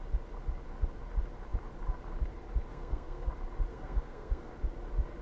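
Wind buffeting the microphone of a camera on a moving bicycle, in low irregular thumps several times a second, over a steady hum from riding along asphalt.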